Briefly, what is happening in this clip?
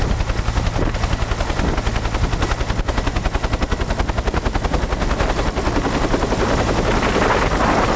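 Bell UH-1 Huey helicopter running on the ground, its turbine and two-bladed main rotor going steadily with a fast, even rotor chop.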